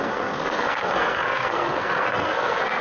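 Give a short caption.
Skateboard wheels rolling on pavement, with repeated sharp clacks of the board snapping and landing during flatground tricks.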